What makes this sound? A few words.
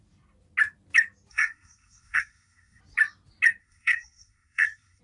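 bulbul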